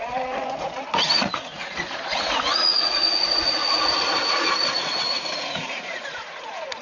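Radio-controlled crawler truck's electric motor whining as it drives, with a loud splash about half a second in as it drops into shallow creek water. The whine climbs in pitch around two and a half seconds in, holds high and steady, then winds down near the end as the truck slows on the gravel.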